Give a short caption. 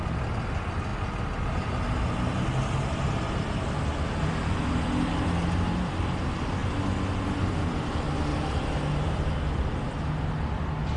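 Street traffic: a steady low rumble of road vehicles running.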